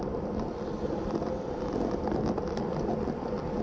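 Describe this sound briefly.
Steady wind rumble buffeting the microphone of a camera riding on a racing bicycle at about 30 mph, with a low steady hum running underneath.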